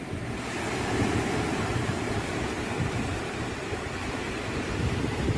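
Sea surf washing against a rocky shore, a steady rushing noise with wind rumbling on the microphone.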